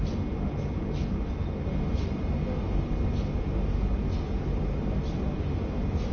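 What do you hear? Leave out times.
London Underground train running.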